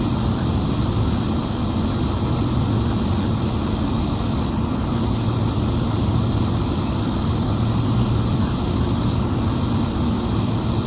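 Steady rush of air from the transmitter cabinets' cooling fans, with a low hum underneath.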